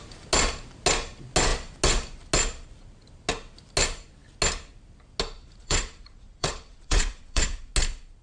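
Hammer striking a steel punch to drift the rear sight out of its dovetail on a 1911 pistol slide: about twenty sharp metal-on-metal strikes, about two a second, each with a high ring, stopping near the end.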